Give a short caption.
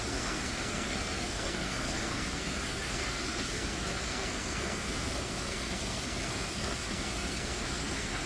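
Tiered stone water fountain: water pouring in a sheet off the rim of a round basin and splashing into the pool below, a steady rushing with no change.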